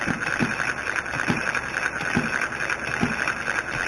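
Model six-cycle single-cylinder gas engine running just after starting: a steady mechanical clatter with a low firing thump a little under once a second.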